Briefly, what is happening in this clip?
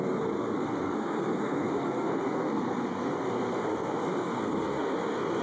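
Ocean surf breaking and washing up the sand.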